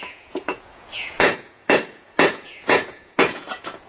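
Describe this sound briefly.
Small sledgehammer striking a cold chisel against the rusted steel hub of a lawn tractor rear wheel seized on the transaxle axle.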